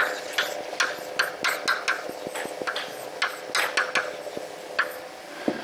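Chalk writing on a blackboard: faint, irregular taps and short strokes, with a pause of about a second midway.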